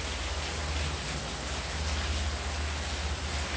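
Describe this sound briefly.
Heavy rain falling steadily, with water streaming off the roof edge onto the courtyard floor.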